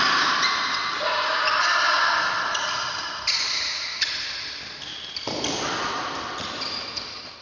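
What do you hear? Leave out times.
Badminton rackets striking a shuttlecock in a fast rally.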